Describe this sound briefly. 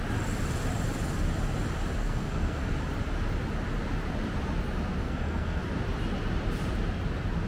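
Steady city street ambience: a continuous low rumble of busy road traffic, with indistinct voices of passers-by mixed in.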